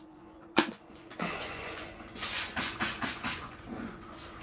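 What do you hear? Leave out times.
Hand work on a bathroom silicone joint with a mastic gun and a lolly stick.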